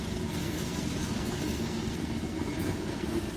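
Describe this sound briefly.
Freight train passing a grade crossing: diesel locomotive horn blowing several blasts.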